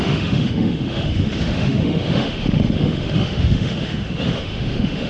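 GasGas ES700's single-cylinder engine running as the bike rides a rough dirt trail, its level rising and falling, with wind buffeting the bike-mounted microphone.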